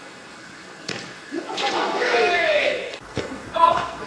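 Players shouting on an indoor futsal court: a sharp knock of the ball being kicked about a second in, then a long shouted call whose pitch glides up and down, and a second short call near the end.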